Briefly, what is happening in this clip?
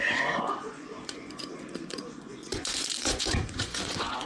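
A knife cutting through the crisp crackling skin of roasted pork belly on a wooden board.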